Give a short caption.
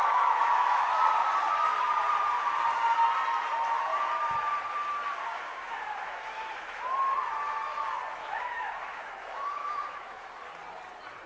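Audience applauding and cheering.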